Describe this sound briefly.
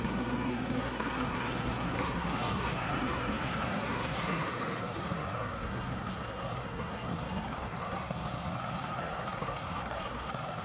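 Class 31 diesel-electric locomotive with its English Electric engine pulling away under power.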